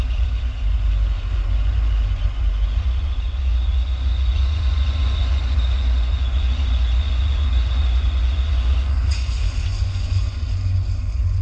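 Wind rumbling on a fast-moving camera's microphone, with the hiss of longboard wheels rolling on asphalt during a downhill run. About three-quarters of the way through, a harsher, brighter scraping hiss joins in as the rider puts a gloved hand to the road and slides.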